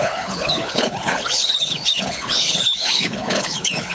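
A large troop of macaques calling as they crowd together feeding: many squeals and chattering calls overlapping, with shrill high squeals in the middle.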